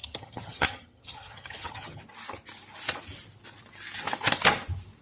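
Paper leaflets and a card booklet being handled and shuffled: irregular rustling and light papery taps, loudest about three-quarters of the way through.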